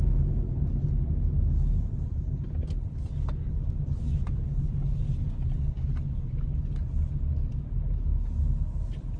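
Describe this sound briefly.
A dog barks a few times, the last bark the loudest.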